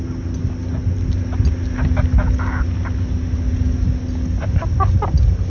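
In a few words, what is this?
chicken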